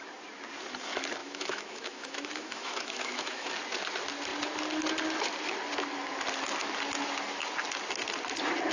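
Scattered light clicks and rustling from hands working on the car's plastic centre console trim around the cigarette lighter socket, growing busier from about three and a half seconds in.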